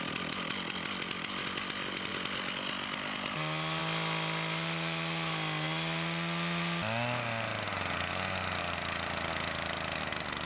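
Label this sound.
excavator, chainsaw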